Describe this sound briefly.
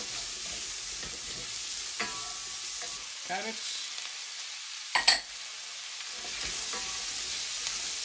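Diced onions and garlic sizzling in olive oil in a stainless steel saucepan, stirred with a wooden spoon: a steady hiss with several sharp knocks against the pan that ring briefly.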